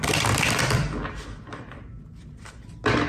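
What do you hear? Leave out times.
A deck of Healing Light Tarot cards being shuffled by hand, in about six short bursts of card rustle and clatter with pauses between.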